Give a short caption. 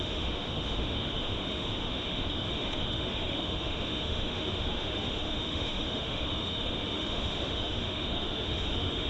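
Steady chorus of night insects, a continuous high-pitched trill, over a low even rumble.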